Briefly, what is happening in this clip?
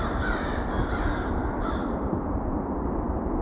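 Crows cawing.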